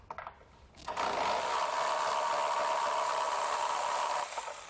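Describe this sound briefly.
Cordless electric ratchet with a 10 mm socket spinning a nut off a stud.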